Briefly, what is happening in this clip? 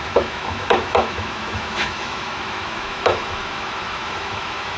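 A screwdriver clicking and knocking against a screw set in the wooden rail of a cedar chest.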